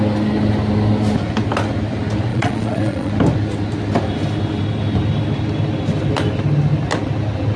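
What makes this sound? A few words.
toy car wheel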